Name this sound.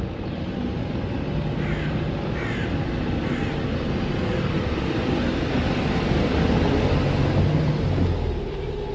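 vehicle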